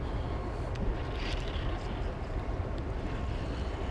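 Steady low rushing background noise of the outdoors, with a sharp click right at the start.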